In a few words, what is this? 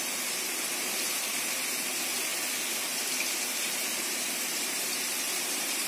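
frying food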